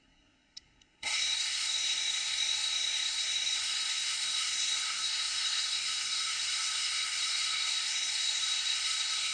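Power ratchet running continuously, spinning out a gearbox bell-housing bolt. It is a steady whine with a hiss that starts abruptly about a second in, holds for about nine seconds and cuts off just before the end.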